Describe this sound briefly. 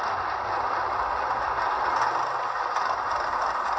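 Go-kart driven on track, heard from onboard camera footage played back through a screen's speaker: a steady rattling, rushing noise from the moving kart, with no clear engine note.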